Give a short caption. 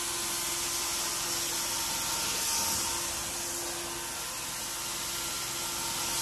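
Carpet-cleaning extraction wand sucking and hissing steadily over carpet, with a steady hum underneath from the extractor machine.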